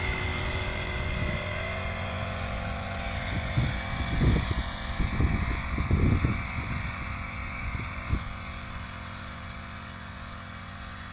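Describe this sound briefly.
Four-stroke backpack power sprayer engine running steadily while it blows out a spray mist, fading as it moves away.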